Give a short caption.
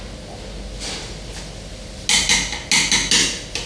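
Kitchenware handling.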